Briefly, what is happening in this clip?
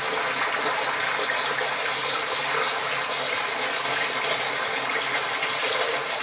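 Water running steadily, a continuous even rush with no break.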